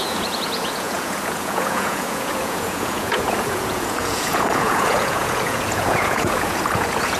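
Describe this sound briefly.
Riverside ambience fading up from silence: a steady wash of flowing water with short high chirps throughout.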